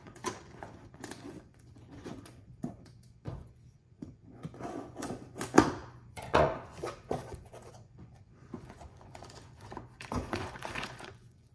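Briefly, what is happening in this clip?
Cardboard box and plastic packaging being handled and unpacked: irregular rustling, crinkling and tearing of plastic and cardboard.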